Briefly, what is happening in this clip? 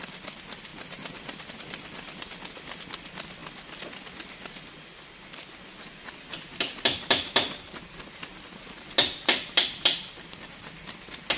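Hammer driving nails into the wooden roof-truss frame of a tree house.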